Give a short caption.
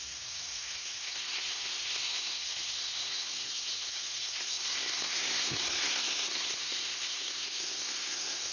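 Leaf-wrapped dry-shrimp bora sizzling as they shallow-fry in hot oil on a medium flame.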